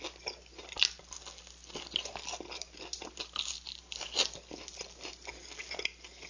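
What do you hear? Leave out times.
Close-miked chewing and crunching of crispy fried chicken wings, many irregular crisp crunches and wet mouth clicks one after another, over a steady low hum.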